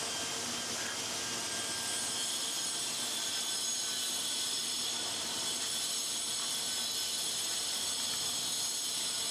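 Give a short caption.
An electric power tool's motor running steadily with a high whine, the whine easing and returning a few times.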